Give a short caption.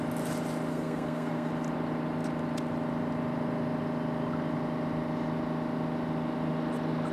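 Electric trolling motor on a bass boat running at a steady speed, a constant even hum.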